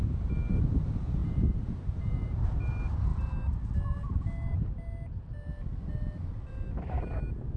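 Paragliding variometer beeping in short repeated tones, about two a second, shifting in pitch, signalling that the glider is climbing in lift. Wind rushes loudly over the microphone underneath.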